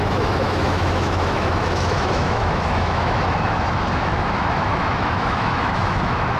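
Steady outdoor background noise with a constant low hum underneath, no distinct events.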